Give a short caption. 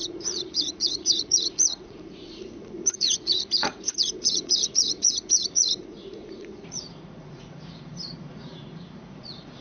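Hand-reared canary chick begging while being fed by hand.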